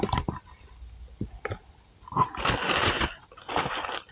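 Hands handling fresh sardines and laying them in a plastic cool box: a few small clicks at the start, then two spells of rustling from the fish and packaging being handled.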